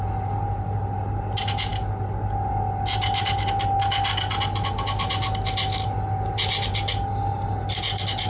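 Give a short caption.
A Spyderco Endura's K390 steel blade scraped across a coarse Venev F150 diamond stone held in the hand, in runs of quick rasping strokes with short pauses: two brief runs.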